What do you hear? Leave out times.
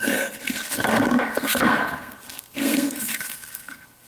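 Handling noises at a workbench: double-sided foam tape strips and a wooden ruler being handled and a wooden block shifted on the table.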